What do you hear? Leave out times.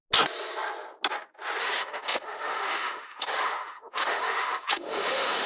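Small magnetic balls snapping together.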